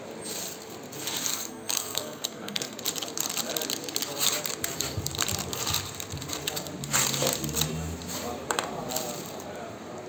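Crinkling, crackling and rustling of a plastic bag and a foil test-kit pouch handled and torn open by gloved hands, a run of irregular clicks and crackles.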